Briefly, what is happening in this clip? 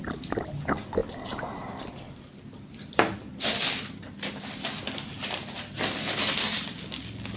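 Close-up mouth sounds of a person eating roast chicken.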